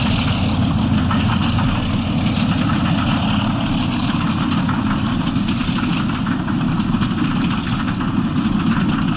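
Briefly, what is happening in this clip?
Brush Type 4 diesel locomotive working hard under load, hauling a train up a steep 1 in 75 gradient. The engine runs steadily.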